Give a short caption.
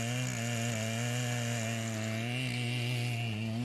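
Large chainsaw running under load as it cuts into the base of a big tree trunk, its engine pitch wavering as the bar bites and eases through the wood.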